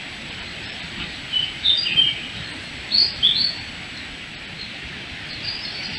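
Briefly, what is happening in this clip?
Wild birds chirping in woodland.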